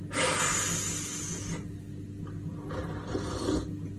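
A long sniff through the nose of a glass of beer, lasting about a second and a half and fading out, followed near the end by a short, faint sip.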